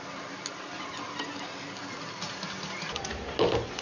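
Small metal clicks and light scrapes of a screwdriver working the screws of a soldering iron's handle. About three and a half seconds in comes a single louder clack.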